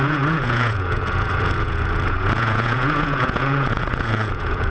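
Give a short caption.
Motocross bike engine at full race pace, revving up and falling back again and again. Heard close up from the rear fender, over the noise of the rough ride.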